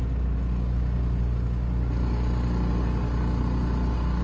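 Small motorboat's engine running steadily under way, a low even drone.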